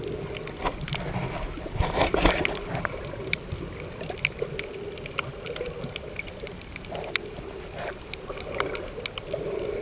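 Muffled underwater sound heard through a submerged GoPro's waterproof housing: a low steady rumble of moving water with scattered sharp clicks and crackles, a louder cluster of them about two seconds in.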